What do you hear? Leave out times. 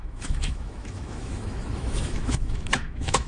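Hands squishing and poking a thick metallic slime, giving a rapid, irregular series of sticky clicks and pops.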